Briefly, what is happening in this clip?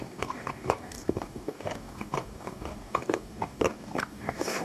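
Close-miked chewing and biting of wild raspberries: a steady run of quick wet mouth clicks and small crunches.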